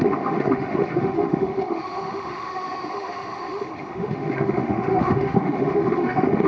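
Scuba diver breathing through a regulator underwater: a dense bubbling rush of exhaled air, a quieter pause with a faint high hiss about one and a half seconds in as the next breath is drawn, then bubbling again.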